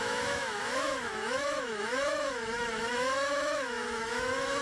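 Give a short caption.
Small FPV quadcopter's electric motors and propellers buzzing, heard close through the onboard camera; the pitch keeps rising and falling with the throttle.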